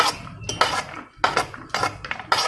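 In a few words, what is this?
spoon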